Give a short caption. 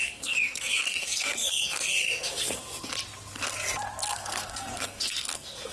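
Close-miked crunching and chewing of crispy pork rind, with many sharp crackles in quick succession as it is bitten and ground between the teeth.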